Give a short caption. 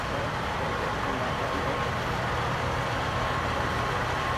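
Semi-truck engines running in a steady rumble that slowly grows louder.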